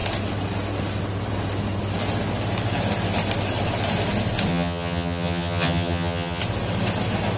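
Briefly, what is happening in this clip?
Steady hiss and hum of a gas stove burner flame with skewered marinated chicken held in it, with a few faint crackles.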